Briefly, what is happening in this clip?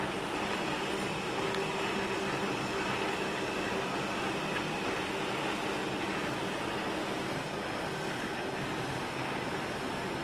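ShaperJet desktop 3D printer running a print: a steady mechanical whirr with faint whining tones that shift as the print head and bed move.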